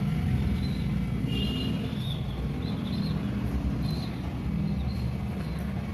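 Steady low background rumble, with a few faint, short bird chirps over it.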